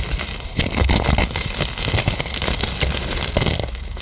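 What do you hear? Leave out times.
Firm blocks of black iron oxide powder being crushed: an irregular run of crunching and crackling.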